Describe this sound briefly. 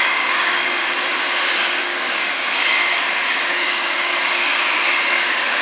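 Pratt & Whitney PW4084 turbofans of a Boeing 777-200ER running steadily as the jet taxis, a broad jet noise with a faint steady whine.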